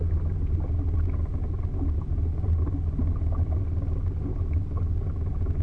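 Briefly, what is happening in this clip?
Motorboat engine running steadily at speed, a low, even drone with water noise from the moving hull.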